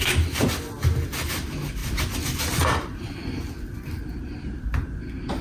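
Bell peppers being cut and handled with a kitchen knife: a few scattered, irregular knocks and scrapes, the loudest about three seconds in.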